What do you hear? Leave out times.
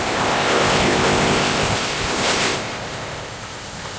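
Ocean surf washing onto a beach: a steady rushing hiss that swells as each wave breaks and fades as it runs back.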